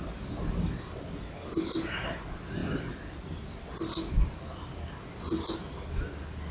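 Computer mouse button clicks: three pairs of short, sharp clicks about two seconds apart, over faint room tone.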